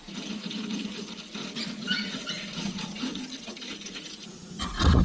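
Water rushing and hissing through the central-heating pipework as the radiator system is refilled from the mains, with a single loud thump near the end.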